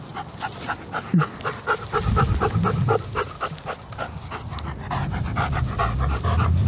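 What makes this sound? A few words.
dog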